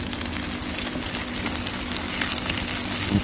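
A pan of cooked rice and vegetables sizzling softly while a spoon stirs through it, with a soft knock from the spoon near the end.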